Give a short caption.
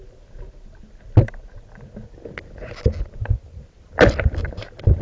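River water sloshing and gurgling, heard largely through a submerged camera, broken by a series of sharp knocks and clicks.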